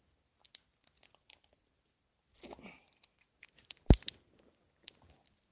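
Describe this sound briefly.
A burger packet being handled and torn open: short scattered rustles, crinkles and tearing.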